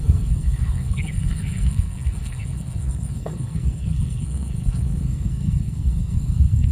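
Wind buffeting the microphone, a low, uneven rumble, with a faint steady high whine above it.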